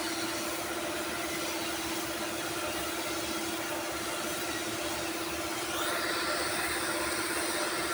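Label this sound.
spray gun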